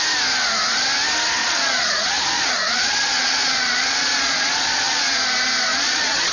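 GEPRC Cinelog 35 cinewhoop's brushless motors and ducted propellers whining as it flies, the pitch rising and falling with the throttle, recorded from on board.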